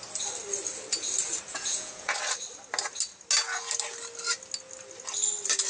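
A metal spoon scraping and clinking against a steel kadai and steel serving bowls as fish curry is ladled out, with a few sharp clinks spread through it.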